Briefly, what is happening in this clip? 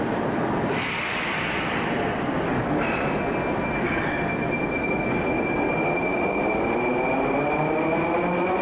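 Metro train pulling out of the station, its electric traction motors whining and rising steadily in pitch as it accelerates away.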